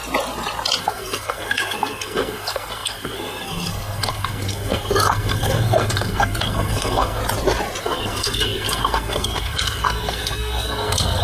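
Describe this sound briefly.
Two people chewing and biting as they eat rice, fish and chicken by hand, picked up close by the microphone, with many short sharp clicks throughout.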